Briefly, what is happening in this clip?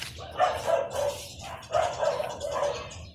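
Dog barking repeatedly, short barks in runs of two or three.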